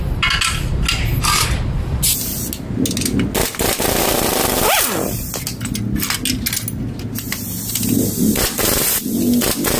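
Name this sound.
impact wrench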